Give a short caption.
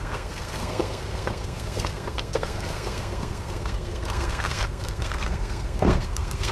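Handling noises at a pickup truck's open rear door: a plastic bag rustling and small knocks as it is taken out.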